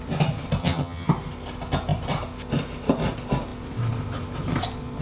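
Hand chisel paring a wooden tenon: a series of short, quiet scrapes and clicks as thin shavings are taken off, trimming the tenon to fit its mortise.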